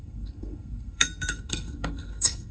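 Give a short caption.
Close-up chewing of kiwi fruit, mixed with a metal spoon clinking against a glass bowl several times.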